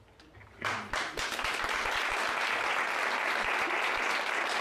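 A roomful of people applauding: a brief hush, then clapping breaks out about a second in and keeps up steadily.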